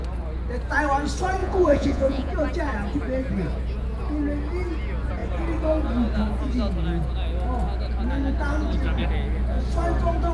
Legislative Yuan, Taipei City - Occupy Taiwan Legislature
Occupy Taiwan Legislature, Walking through the site in protest, Traffic Sound, People and students occupied the Legislature
Binaural recordings